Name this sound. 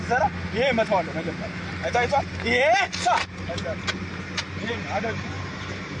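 voice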